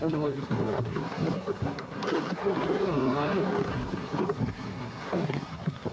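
Men's voices talking, with one drawn-out call held for a second or so about midway.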